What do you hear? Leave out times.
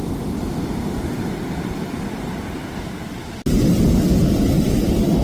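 Heavy surf breaking on the beach.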